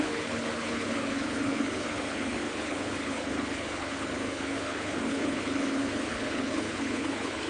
1 minute noise of a cheap table fan. The fan housing rotates and creaks in the process.